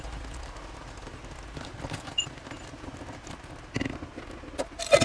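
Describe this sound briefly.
Handling of camp cookware.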